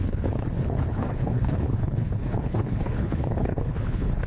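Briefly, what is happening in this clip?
Wind buffeting the camera's microphone as it moves along a road: a steady, loud rumble.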